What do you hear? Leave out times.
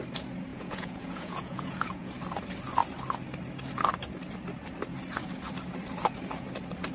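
Close-miked crunching and chewing of baked clay pieces coated in wet paste: irregular sharp crunches and snaps, sometimes several in quick succession, over a steady low hum.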